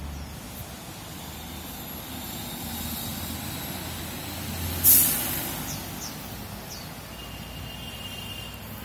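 Steady low rumble of city street traffic with a bus passing. About halfway through comes one short, loud hiss of released air brakes.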